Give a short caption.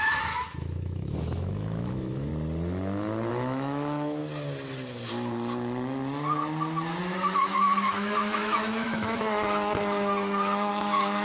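Honda Brio's engine revving hard and held at high revs as the car slides through slalom turns, with tyres squealing and skidding on the asphalt.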